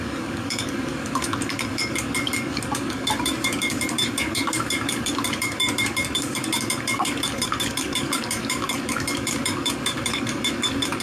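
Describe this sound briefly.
Chopsticks beating a raw egg in a glass bowl.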